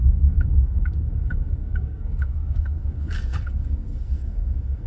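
Inside a moving car: a steady low road and engine rumble, with the turn-signal indicator ticking about twice a second as the car turns in. The ticking stops about three seconds in, followed by a brief noisy rush.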